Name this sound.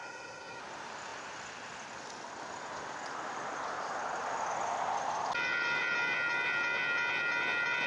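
crossing bell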